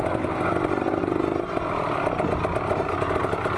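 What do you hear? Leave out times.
Two-stroke KTM TPI enduro dirt bike engine running close up while riding a rough trail, the revs rising and falling with the throttle.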